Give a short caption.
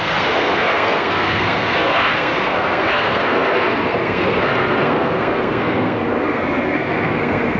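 Embraer E-Jet regional jet taking off.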